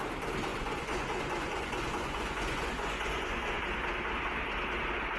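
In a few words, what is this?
tractor engine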